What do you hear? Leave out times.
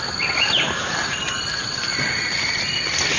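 Forest ambience.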